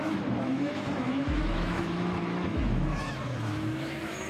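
Drift car engines revving hard, their pitch rising and falling again and again, over a dense hiss of tyres spinning and sliding.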